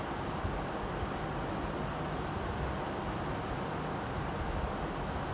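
Steady background noise, a low rumble with a hiss above it, unchanging and with no distinct events.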